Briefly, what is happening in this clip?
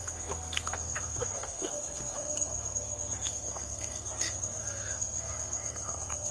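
A steady, high-pitched insect trill runs unbroken throughout, with a low hum underneath. Scattered small clicks come from fingers working food on a steel plate.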